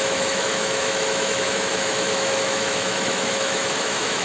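A steady whooshing machine noise with a faint, steady hum through it, unchanging throughout.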